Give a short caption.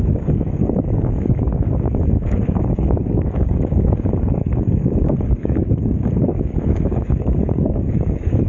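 Wind rushing over an action camera's microphone as a mountain bike descends a dirt trail, mixed with the bike rattling over bumps and its tyres running over dirt and dry leaves.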